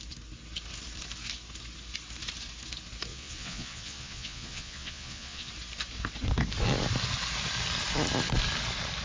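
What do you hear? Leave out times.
Breaded porgy fillets frying in hot canola oil in a nonstick pan: a crackling sizzle that grows louder as more fillets go into the oil.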